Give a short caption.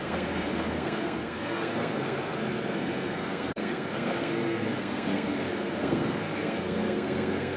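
Silver Crest SC-1589 multifunction blender running at speed, its blades grinding tiger nuts in water with a loud, steady motor and churning noise.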